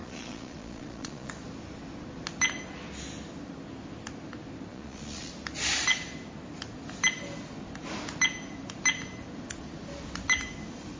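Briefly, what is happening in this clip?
Zimtop M700 dash cam's key-tone beeps: a short, high beep with a click each time one of its buttons is pressed.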